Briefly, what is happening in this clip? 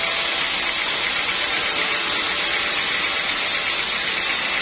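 Band sawmill running and sawing a teak log into boards: a steady high-pitched tone of the blade cutting through the wood over the noise of the machine.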